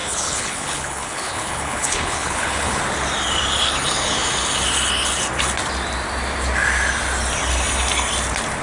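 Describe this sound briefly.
Outdoor ambience: a steady hiss over a low rumble, with a bird chirping now and then and a couple of sharp clicks.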